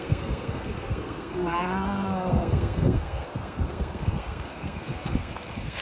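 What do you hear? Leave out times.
Wind buffeting a phone microphone.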